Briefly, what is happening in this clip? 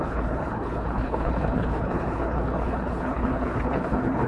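Car engine and road noise heard from inside the cabin.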